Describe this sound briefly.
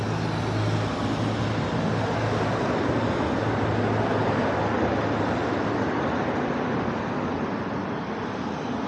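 Steady outdoor rumble of engine and traffic noise.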